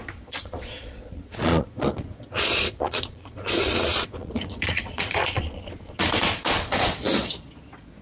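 Handling noise at a table: irregular short clicks and knocks from chopsticks and a plastic food container, with several rushes of noise about two and a half and three and a half seconds in and a cluster of quick bursts later on.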